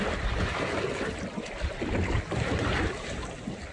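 Wind buffeting the microphone over sea water washing against a small boat's hull, coming in uneven surges.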